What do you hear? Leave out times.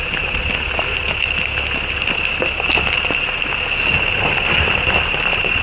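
Scattered clicks and crunches of rocks and gravel under a Jeep Grand Cherokee's tyres as it crawls down a rocky slope, over a steady high-pitched whine and a low rumble.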